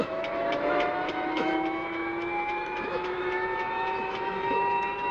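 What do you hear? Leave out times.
Helicopter turbine engine starting.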